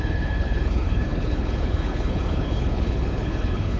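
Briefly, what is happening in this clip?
Helicopter cabin noise in steady flight, heard from inside the cabin: a loud, even low rumble of rotor and engine with a thin steady high whine above it.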